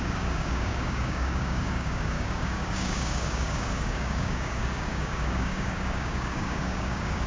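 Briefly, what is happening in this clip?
Steady road traffic rumble.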